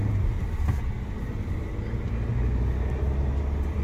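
Road and engine noise heard inside a moving car's cabin: a steady low hum with tyre noise over it. About two and a half seconds in, the hum drops lower in pitch and grows stronger.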